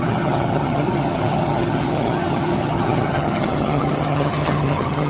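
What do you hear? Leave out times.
Heavy diesel engine of the earthmoving machinery running steadily at close range.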